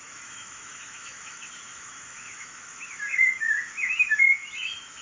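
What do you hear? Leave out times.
Recorded birdsong over a steady rush of stream water, played from a laptop's speakers.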